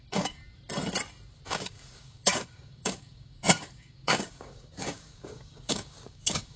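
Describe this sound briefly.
A long-handled hand hoe chopping into soil.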